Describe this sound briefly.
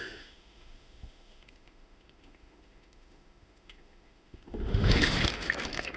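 A scuba diver breathing through a regulator underwater.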